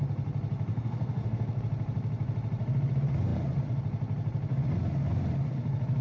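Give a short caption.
Motorcycle engine running while being ridden.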